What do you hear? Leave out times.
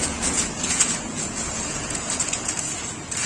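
Paper and newspaper rustling and crinkling as they are folded and pressed by hand around a parcel, in uneven spells of crackling over steady background noise.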